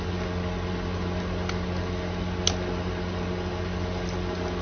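A steady low background hum, with a few faint soft clicks and squishes as a flexible silicone mold is bent and peeled away from cured resin pieces; the clearest click comes about halfway through.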